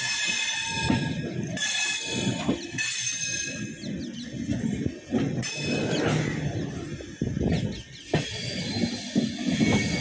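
Express train passenger coach running on the rails as it eases into a station, heard from the open door: the wheels rumble and clatter over the track and points. A high ringing squeal comes and goes at times.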